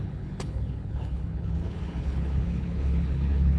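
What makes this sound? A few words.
outdoor rumble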